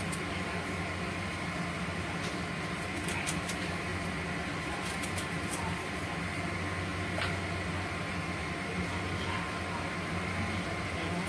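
Steady machine hum with several fixed tones, like a kitchen fan or appliance running, with a few faint clicks of a knife cutting and coring apples.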